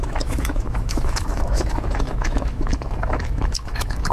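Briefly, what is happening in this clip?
Close-miked eating of marinated squid: irregular wet bites, chewing and mouth clicks.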